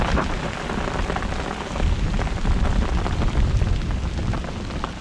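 A light shower of tiny precipitation pattering down, many small quick ticks over a low rumbling noise; the hiker cannot tell whether it is fine rain or tiny hail.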